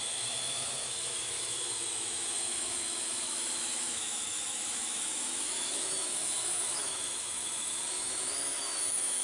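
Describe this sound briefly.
Parrot AR.Drone 2.0 quadcopter in flight: its four electric motors and propellers whine steadily, the pitch rising and falling as the motor speeds change.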